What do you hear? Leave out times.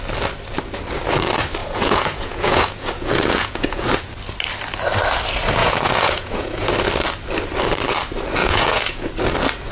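Crushed ice being bitten and chewed: a run of crisp crunches, some louder than others.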